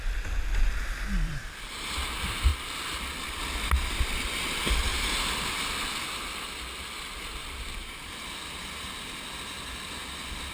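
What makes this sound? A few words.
river rapids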